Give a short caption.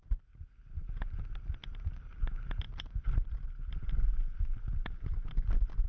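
Scott Gambler 720 downhill mountain bike descending a rough dirt trail. Heavy wind and tyre rumble on the camera microphone, with the chain, frame and suspension clattering in quick knocks over bumps.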